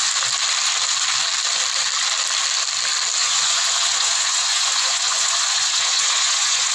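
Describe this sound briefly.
Marinated chicken drumsticks sizzling steadily as they fry in butter and oil in a nonstick pan on medium flame.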